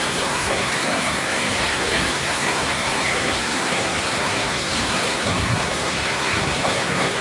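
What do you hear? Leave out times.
Floodwater rushing in a steady, turbulent flow across and over a railway track.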